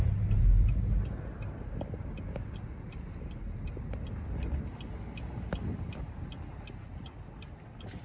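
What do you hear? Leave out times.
A car driving on a gravel dirt road, heard from inside the cabin.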